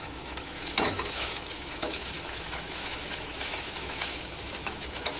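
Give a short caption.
Brinjal, cashew and peanut fry sizzling in a stainless steel kadai as a spatula stirs it, with scattered clicks and scrapes of the spatula against the pan.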